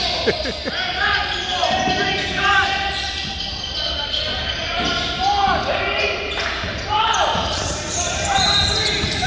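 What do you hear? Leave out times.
Basketball game on a hardwood gym floor: the ball dribbled and bouncing in short repeated thuds, mixed with voices of players and spectators calling out, all echoing in a large gymnasium.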